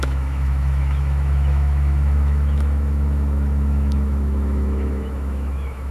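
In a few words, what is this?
softball glove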